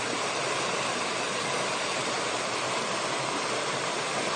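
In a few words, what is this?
waterfall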